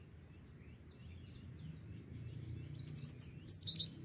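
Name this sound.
flycatcher-shrike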